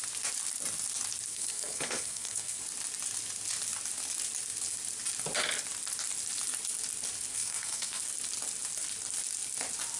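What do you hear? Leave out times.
Ground beef and sliced onions frying in butter and tomato paste in a nonstick skillet: a steady crackling sizzle. A spoon stirs through the pan now and then.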